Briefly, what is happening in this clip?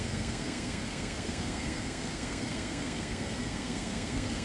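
Steady low rumble of a vehicle driving.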